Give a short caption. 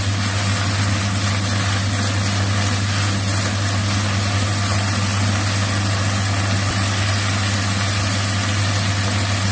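Water spinach sizzling as it is stir-fried in a wok, a steady hiss over a constant low hum.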